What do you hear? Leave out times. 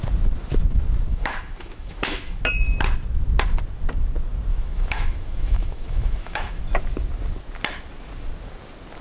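Large fixed-blade bushcraft knives chopping into wood.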